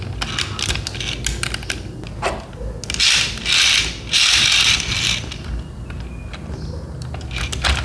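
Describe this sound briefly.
Hands handling a plastic remote-control velociraptor toy: irregular clicks, knocks and rubbing of plastic parts as its tail, legs and head are moved.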